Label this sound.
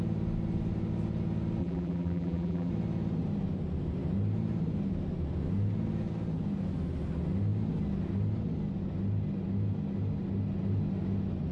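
bus engine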